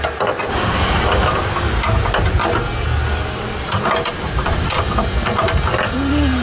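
Sharp metallic clinks and knocks of a 22 mm combination wrench against bolts and brackets under the car, a dozen or so in irregular quick succession, as it is worked to remove the downstream oxygen sensor. A low rumble runs underneath.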